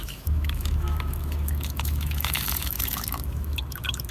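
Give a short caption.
Oranges squeezed by hand, juice dripping and splashing into a bowl in small wet clicks.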